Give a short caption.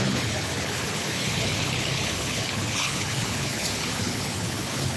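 City street traffic.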